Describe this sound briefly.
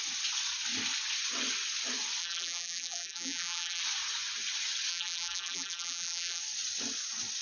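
Water from a hose spraying onto a wet concrete pig-pen floor, a steady hiss throughout, with pigs grunting now and then.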